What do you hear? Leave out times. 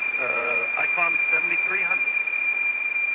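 Another station tuning up on a frequency already in use: its carrier comes through the 40-metre SSB receiver as a steady high whistle over band noise.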